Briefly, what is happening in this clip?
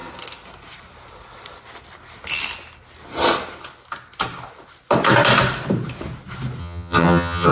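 Recoil pull-starter on a 1973 Polaris Colt's single-cylinder two-stroke engine being yanked.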